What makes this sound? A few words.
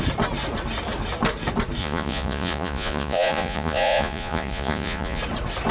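stationary engine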